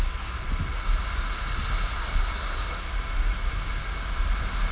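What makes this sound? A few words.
crow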